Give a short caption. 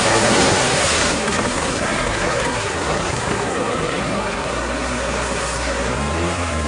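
Racing hovercraft's engine and thrust fan running hard.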